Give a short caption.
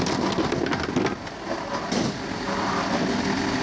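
Faun Variopress rear-loader garbage truck running at the kerb, its engine and hydraulic bin lifter giving a steady hum. Over it come repeated clanks and knocks as plastic wheelie bins are hooked onto the lifter and tipped into the hopper.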